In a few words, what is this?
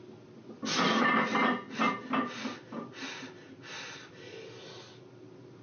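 breathing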